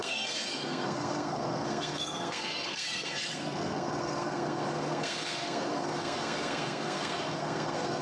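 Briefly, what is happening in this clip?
An industrial rebar-processing machine runs with a steady hum. Irregular sharp metallic clanks and knocks sound over it as threaded steel rebar is fed through and handled.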